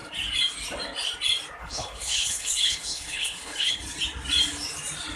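Budgerigar chick giving faint, short, high squeaky peeps, several a second: begging calls as it is hand-fed through a tube.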